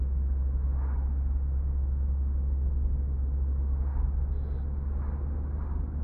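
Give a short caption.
Car cabin noise while driving on a city street.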